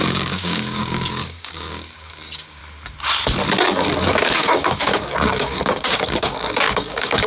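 Two Beyblade Burst spinning tops are launched into a clear plastic stadium and spin with a whir. From about halfway they clash over and over against each other and the stadium wall in rapid, sharp clicking hits and scrapes.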